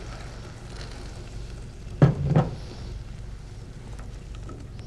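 A pot of potato soup and vegetable stock sizzling softly on a gas burner as it is stirred with a spoon, with two sharp knocks a little over two seconds in.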